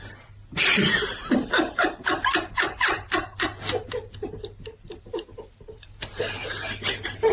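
A person laughing: a long run of short rhythmic ha-ha pulses, about three or four a second, that starts about half a second in and fades over a few seconds.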